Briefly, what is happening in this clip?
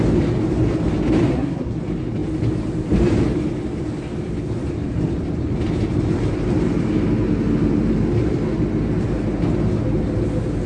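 Mercedes-Benz OM-924 LA four-cylinder diesel of a city bus running under way, heard from inside the bus, with its free-flowing 'escape libre' exhaust; the engine sound swells and eases.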